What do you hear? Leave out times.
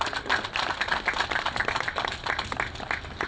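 Audience applauding.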